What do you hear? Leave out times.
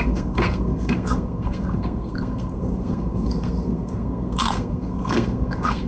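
A person chewing the last small bites of a meal close to the microphone.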